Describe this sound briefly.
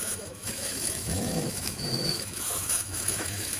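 Hollow-chisel mortiser running, its square chisel and auger plunging into pine to cut a mortise, over a steady low motor hum.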